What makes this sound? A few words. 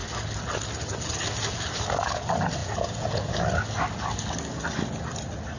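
dog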